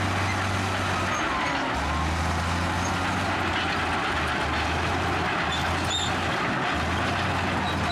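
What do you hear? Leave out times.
Diesel engines of heavy earthmoving machinery working.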